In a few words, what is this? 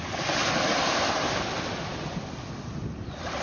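ocean waves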